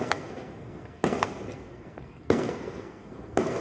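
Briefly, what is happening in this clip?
Aerial fireworks bursting in a steady barrage.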